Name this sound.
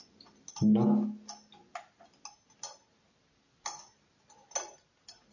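hex key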